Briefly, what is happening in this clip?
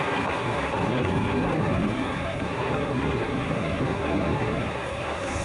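1955 Chevrolet Bel Air driving slowly up a gravel driveway, its engine running and tyres crunching on the gravel.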